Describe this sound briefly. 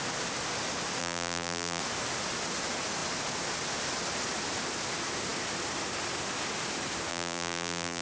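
A waterfall plunging into its pool: a steady, even rush of falling water that does not change.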